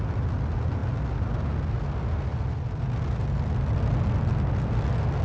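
Delta IV Heavy rocket's three RS-68A engines at liftoff: a steady deep rumble, most of its weight in the bass, with a rough hiss above it.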